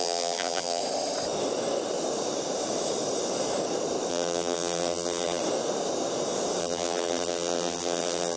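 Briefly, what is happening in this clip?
Hand hammer striking a red-hot steel hex bar on an anvil, forging the chisel's bevelled tip.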